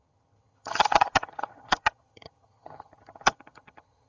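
A scatter of sharp clicks and clatter from a computer mouse being clicked and handled on a desk, bunched about a second in and again around three and a half seconds, over a faint steady electrical hum.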